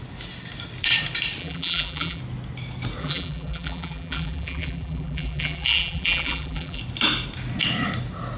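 Steel inner brake cable being slid through a length of bicycle brake cable housing: short, irregular metallic scraping and clinking as the wire feeds in, in two clusters, the second near the end.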